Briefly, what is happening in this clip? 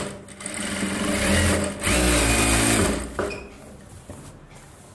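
Industrial single-needle lockstitch sewing machine stitching silk blouse fabric in short runs.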